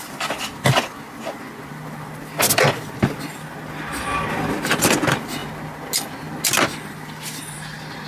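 A handful of sharp, short taps and clicks at uneven intervals, the loudest about three seconds in, over a faint steady low hum that starts about two seconds in.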